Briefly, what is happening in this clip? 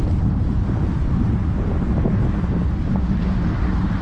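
Wind rushing over the microphone and road rumble from riding a bicycle at speed.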